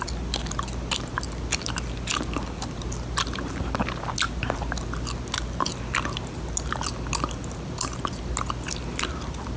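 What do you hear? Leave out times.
Gum being chewed close to the microphone.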